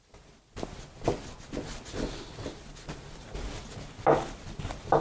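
Wooden massage roller rolled back and forth over the back of a hand: a run of soft rubbing strokes about two a second, then two sharper wooden knocks near the end, the first the louder.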